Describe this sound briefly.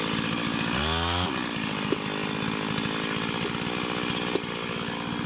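Two-stroke chainsaw running at high revs, cutting wood.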